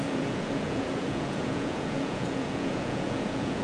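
Steady whir of a CNC spindle's water chiller, its fan and pump running with a faint low hum, while the machine sits idle.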